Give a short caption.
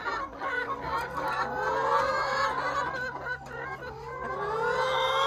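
A flock of brown laying hens clucking and squawking, with many overlapping rising and falling calls.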